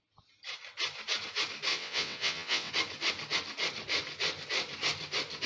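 Bottle gourd grated on a stainless-steel box grater: rapid, even rasping strokes, about four a second, starting about half a second in and stopping near the end, followed by one short click.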